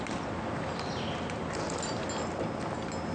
Ascending 80 feet, above the tree canopy, up a sensor-laden flux tower with a researcher from the University of Wisconsin. Metal sounds are from the climbing harness hardware. Generator buzz, birds, slight breeze in trees.
Wisconsin, United States of America